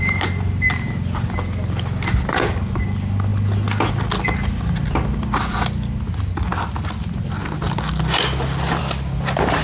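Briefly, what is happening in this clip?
A cardboard shipping box being opened by hand: a box cutter slits the packing tape and the tape is pulled from the cardboard.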